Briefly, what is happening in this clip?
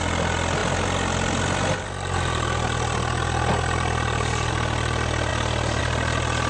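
Tractor engine idling steadily with a deep, constant hum.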